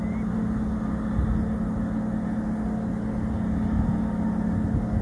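A motor engine humming steadily at a low pitch, over a low, uneven rumble.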